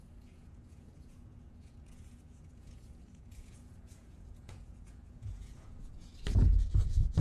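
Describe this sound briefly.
Gloved hands handling album paper and card: rustling and flexing of printed card stock, with a few sharp taps.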